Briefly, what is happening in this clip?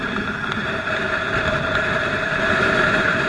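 Motorcycle engine running steadily at freeway cruising speed, its pitch holding almost constant, with wind rushing over the helmet-mounted microphone.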